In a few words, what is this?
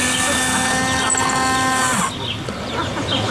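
electric motor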